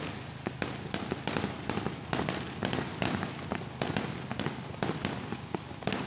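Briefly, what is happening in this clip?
Fireworks display.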